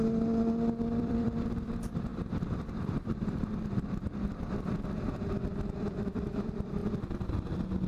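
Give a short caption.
Honda CB650F's inline-four engine running steadily at highway cruising speed, under heavy wind rush on the microphone.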